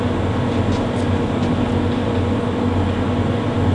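Steady low hum of room noise, with a few faint ticks about a second in.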